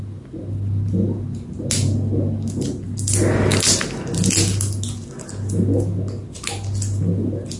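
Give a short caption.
Small cardboard mascara box being pried and worked open by hand.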